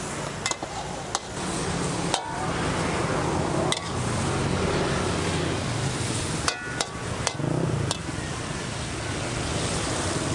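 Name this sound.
wok frying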